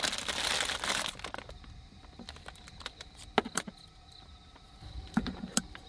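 Thin plastic bread bag crinkling loudly for about two seconds as it is handled open. This is followed by a few sharp snips of kitchen scissors cutting through a soft bread loaf.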